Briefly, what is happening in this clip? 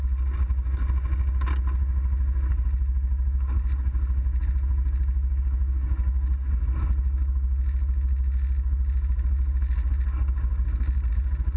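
Engine of an off-road vehicle running while it crawls over rock.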